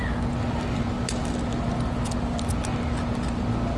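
Light metallic clicks and ticks from working a Clamptite tool and its steel clamp wire on a hose, with one sharp click about a second in, as the wire is snipped off.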